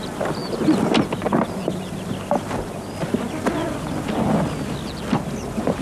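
Irregular wooden knocks and clatter from a ger's wooden door frame and lattice wall being handled, the loudest knock about a second in, with small birds chirping.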